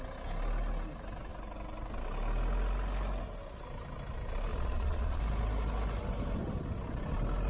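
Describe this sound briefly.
Diesel engine of a Caterpillar 424B backhoe loader running as the machine drives and loads dirt.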